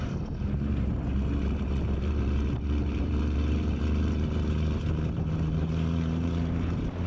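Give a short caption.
Diesel semi truck towing a loaded trailer, its engine pulling steadily with heavy wind and road noise, heard from the back of the rig.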